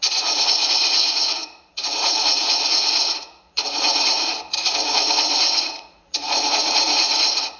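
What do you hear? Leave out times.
Hand thread chaser cutting an internal thread into an end-grain wooden recess turning slowly on a wood lathe, the chaser following an established thread to deepen it. About eight scraping cutting strokes in a row, each starting suddenly and trailing off, with short gaps between.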